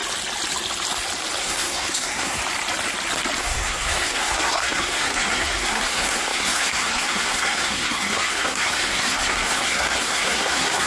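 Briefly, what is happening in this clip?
Shallow creek water trickling and babbling over rocks, slowly growing louder.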